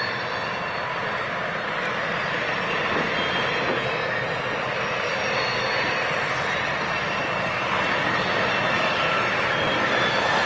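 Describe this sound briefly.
Two EMD GP15-1 diesel locomotives, each with a 12-cylinder EMD 645 engine, working hard under load with a steady engine drone and rail noise.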